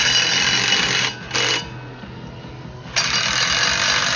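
Cordless drill spinning a 9/16 socket on an extension, run down on the locking nuts of steel U-bolts. It runs in three bursts: about a second and a half, a brief blip, then about two seconds more.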